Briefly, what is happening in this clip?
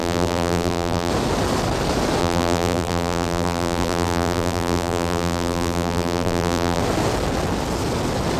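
Steady rushing wind and road noise heard from inside a moving car, with wind buffeting the microphone.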